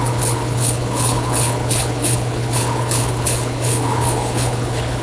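Klas Törnblom straight razor scraping about two weeks of beard stubble off a lathered cheek, on a first pass with the grain. It makes faint short scratchy strokes, about three a second.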